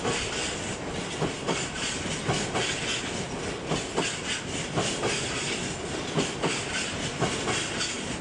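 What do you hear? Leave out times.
Long freight train of covered bogie hopper wagons rolling past, its wheels clattering over rail joints and pointwork in a continuous stream of clicks and knocks.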